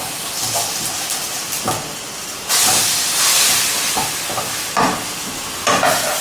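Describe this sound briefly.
Banana pancakes sizzling in coconut oil in a frying pan as they are flipped, with a spatula knocking and scraping on the pan a few times.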